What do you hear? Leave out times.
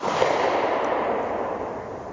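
Springfield Armory Hellcat 9mm micro-compact pistol firing a long series of shots, each with a long echoing tail.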